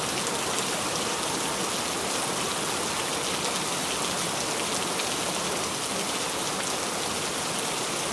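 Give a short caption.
Steady rain sound, an even unbroken hiss of falling rain with no pauses or changes.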